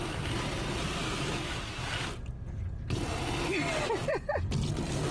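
Garden hose spray hitting a car window, heard from inside the car: a steady rush of water that breaks off for under a second, starts again with a few short squeals about three and a half seconds in, and stops shortly before the end.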